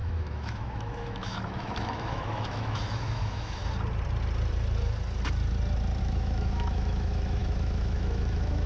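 A van's engine idling alongside a stopped bicycle, a steady low rumble. Early on, wind noise on the microphone drops away as the bike slows, with a few light clicks.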